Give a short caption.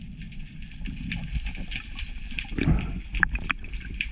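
Underwater sound from a spearfishing dive.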